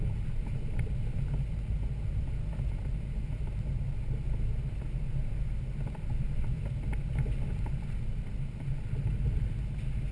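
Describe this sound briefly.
Toyota Land Cruiser 80 Series inline-six engine running at a steady low drone while the truck drives the trail, with occasional faint knocks and rattles.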